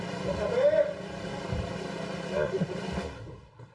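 Indistinct voices talking off-microphone over a steady hiss; the sound drops away shortly before the end.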